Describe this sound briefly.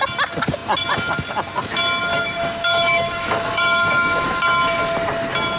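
Train wheels and brakes squealing on the rails.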